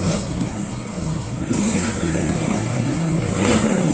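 Trials motorcycle engine being revved, its pitch rising and falling with throttle blips and climbing about three and a half seconds in.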